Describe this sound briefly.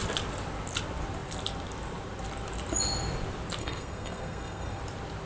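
Close-up eating sounds of rice and chana masala eaten by hand: chewing, soft mouth clicks and fingers mixing rice on a plastic plate.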